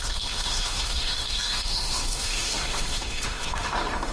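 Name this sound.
pouring water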